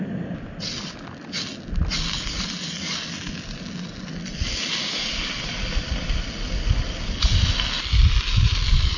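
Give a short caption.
A few clicks and knocks of cooking gear being handled.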